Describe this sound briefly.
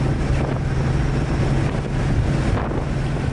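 Toyota AE86's engine and exhaust heard from inside the cabin while driving: a loud, steady low drone, with wind noise, that shifts in pitch at a few abrupt cuts.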